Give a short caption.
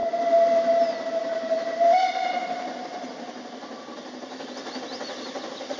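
Ffestiniog Railway Double Fairlie steam locomotive Earl of Merioneth.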